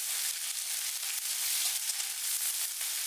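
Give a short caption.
Sliced onions frying in hot mustard oil in an aluminium kadai with bay leaves and dried red chillies: a loud, dense sizzle full of fine crackles that eases slightly over time, stirred with a wooden spatula.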